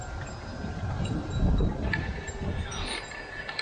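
Wind buffeting the microphone in an uneven low rumble, with the faint lingering ringing of a wind chime; a single sharp click about two seconds in.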